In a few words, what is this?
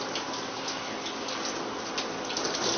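shower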